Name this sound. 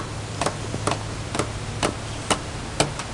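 ticking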